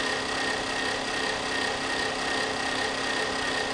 Poznan, Jezyce district, at the office, bathroom - electric heater
turning on the ventilator of an old portable electric heater